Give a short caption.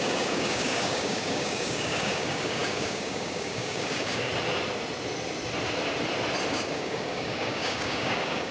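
Freight train of container flatcars rolling past: a steady rumble of wheels on rail with a repeated clickety-clack of wheel sets over rail joints.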